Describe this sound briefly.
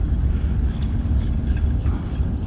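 Steady low wind rumble on the microphone, with a few faint short sounds above it while a hooked fish is being reeled in.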